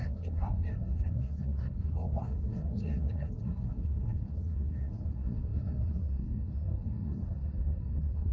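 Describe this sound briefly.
Steady low rumble of road and engine noise inside a car's cabin at highway speed.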